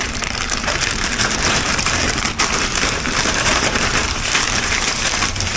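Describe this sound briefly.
A thin plastic bag crinkling and rustling as a pork chop is shaken and worked around inside it in dry breading mix.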